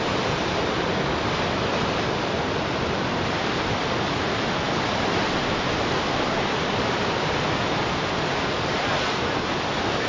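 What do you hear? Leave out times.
Flooded river rushing out through a breach in a beach's sand berm into the sea, a loud, steady rush of churning water and breaking standing waves.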